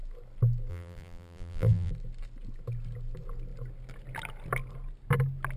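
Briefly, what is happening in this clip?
Underwater sound through a camera housing: a scuba diver's exhaled bubbles rushing past in bursts, with many clicks and knocks from handling the speargun the camera is mounted on, over a low steady hum.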